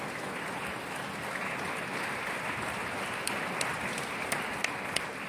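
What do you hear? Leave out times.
A hall audience applauding steadily.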